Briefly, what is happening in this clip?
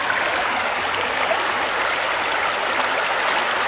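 Small shallow brook running over stones, a steady rippling flow of water.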